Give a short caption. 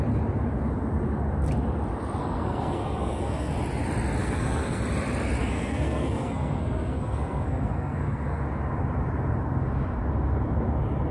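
Steady low rumble of road traffic in the open air.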